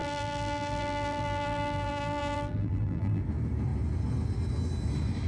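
A ship's horn sounds one long, steady blast that cuts off about two and a half seconds in, over a continuous low rumble.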